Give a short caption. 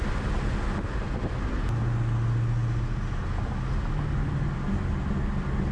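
2019 Dodge Charger 392's 6.4-litre HEMI V8 and loud exhaust heard from inside the cabin while cruising, with a steady drone and road noise.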